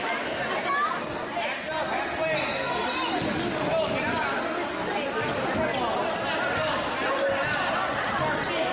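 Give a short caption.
Spectators' voices and chatter in a reverberant school gymnasium, with a basketball being dribbled on the hardwood court during play.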